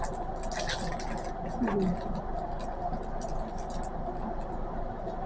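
Small clicks and rustles of a packet of paper clips being handled while one is worked out of it, with a short murmur from a voice about two seconds in, over a steady low hum.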